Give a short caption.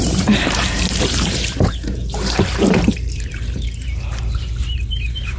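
Water running from a garden hose into a plastic horse water trough, trickling and splashing as the trough fills.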